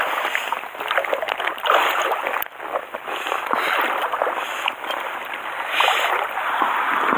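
Water sloshing and splashing against the side of a small fishing boat, with small clicks and knocks of handling gear.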